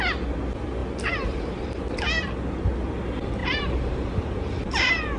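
A domestic long-haired cat meowing five times in short, high calls, each sliding down in pitch.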